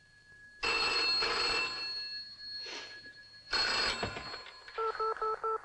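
Telephone bell ringing, two rings a few seconds apart, then four short quick beeps near the end.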